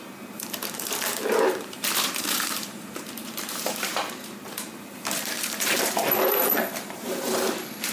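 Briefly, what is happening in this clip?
Unpacking noises.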